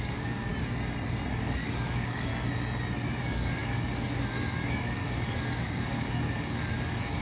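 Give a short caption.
Cuisinart stand mixer's motor running with a steady hum and a faint wavering whine as its flat beater works thick choux pastry dough in a stainless steel bowl.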